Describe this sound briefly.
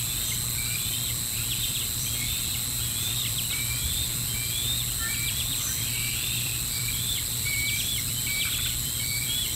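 Outdoor ambience.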